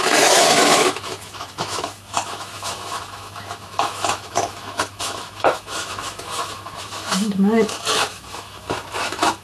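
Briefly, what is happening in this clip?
Thin card and ribbon rustling as a ribbon is threaded through punched holes in a folded card box and pulled through.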